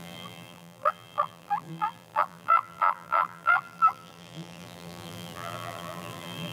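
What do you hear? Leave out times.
Wild turkey yelping: a run of about ten loud, evenly spaced yelps that grow louder, followed later by several fainter turkey calls. Small birds chirp throughout.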